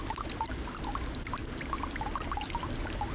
Casa del Reloj, fountain, thin stream
21 November 2010, ~14:00